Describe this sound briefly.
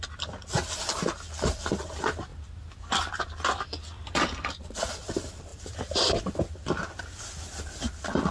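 Plastic packaging and drink sachets being handled.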